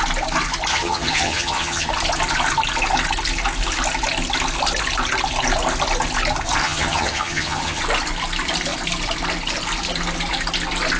Florac, Rue du Four, fountain under the church / fontaine sous l'église